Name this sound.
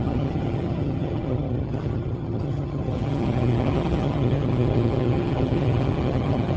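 bus engine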